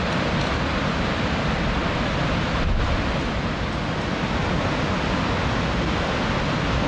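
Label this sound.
river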